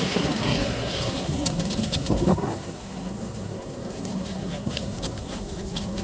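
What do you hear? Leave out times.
A cloth rag rubbing and scuffing over a steel spare wheel and tyre.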